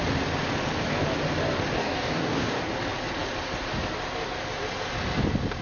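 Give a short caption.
A motor vehicle's engine running close by.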